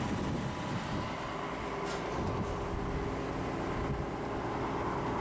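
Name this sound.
tractor engine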